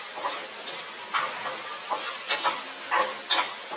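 Coriander seeds being stirred and roasted in a little oil in a nonstick kadhai with a wooden spatula: a steady rustle and scrape of seeds across the pan with a light sizzle, and several sharper knocks of the spatula against the pan in the second half.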